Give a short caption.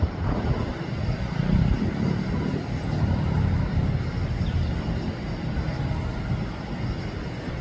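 Jet engines of an Airbus A320neo at takeoff power as it climbs away.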